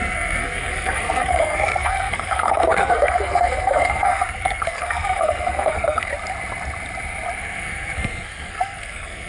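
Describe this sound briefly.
Muffled water noise picked up by an underwater camera in shallow water: a steady low rumble.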